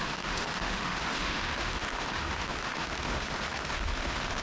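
Steady rain falling, an even hiss with many small drop ticks.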